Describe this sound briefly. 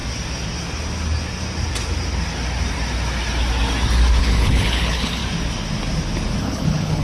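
Street traffic.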